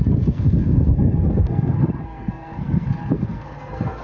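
Wind buffeting the microphone: a loud, gusting low rumble. Underneath it runs a faint, steady, slightly wavering hum.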